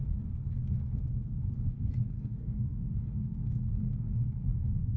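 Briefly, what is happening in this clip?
Cabin noise of an Audi A6 3.0T's supercharged V6 sedan on the move: a steady low rumble of engine and tyres on a wet road, heard from inside the car.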